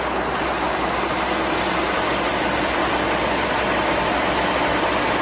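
Stanko 6A82III milling machine's feed drive running steadily, moving the knee vertically at feed rate, with a low hum and a faint steady whine.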